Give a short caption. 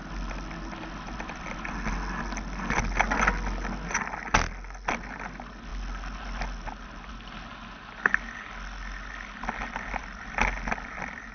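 Mountain bike riding fast down a dirt forest trail: knobby tyres on loose dirt, wind rumbling on the bike-mounted camera's microphone, and the bike rattling with sharp knocks over bumps.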